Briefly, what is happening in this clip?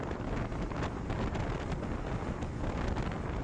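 Loud, steady wind buffeting the microphone on a moving motorcycle, with the motorcycle's engine and road noise underneath.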